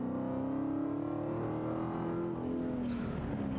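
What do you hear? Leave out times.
Dodge Hellcat's supercharged 6.2-litre V8, with its mid-muffler deleted, heard from inside the cabin under hard acceleration.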